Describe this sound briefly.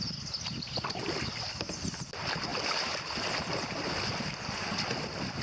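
Water lapping and splashing at a kayak's hull as it is paddled downriver, with wind on the microphone and a steady high buzz throughout.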